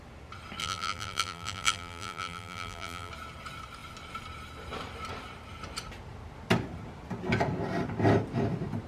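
Large steel C-clamp being worked by hand: light clicks and scraping as its threaded screw is turned, over a steady high tone. About 6.5 s in comes a sharp metal knock, then louder clanking and clatter as the clamp is set against steel plates, ending in a loud click.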